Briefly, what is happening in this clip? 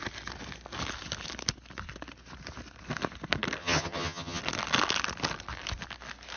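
Plastic shrink-wrap on a sealed baseball card value pack crinkling and tearing as hands pull it open.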